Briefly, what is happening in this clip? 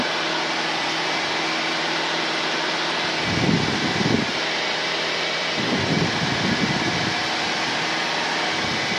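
Cessna 172N's engine and propeller droning steadily in cruise flight, picked up through the headset intercom as a hissy hum.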